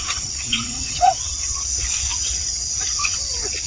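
Steady high-pitched insect chorus, with a few short rising-and-falling calls and scattered clicks over it; the loudest call comes about a second in.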